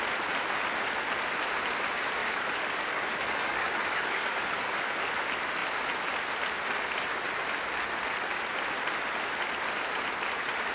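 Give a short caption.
Large concert-hall audience applauding, a steady, dense ovation that keeps up without letting up.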